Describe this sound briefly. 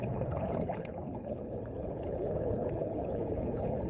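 Muffled, churning water and bubbles heard underwater through a camera's waterproof housing.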